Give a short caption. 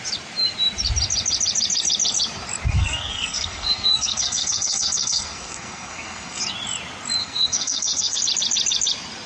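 Birdsong.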